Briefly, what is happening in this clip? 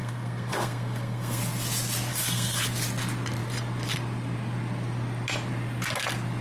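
Scattered clinks and knocks of kitchen utensils and containers being handled while olive oil is measured out by the tablespoon, over a steady low hum.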